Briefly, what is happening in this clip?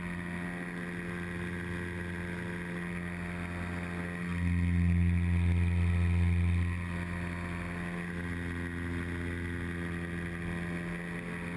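Nirvana Rodeo paramotor engine and propeller running in flight.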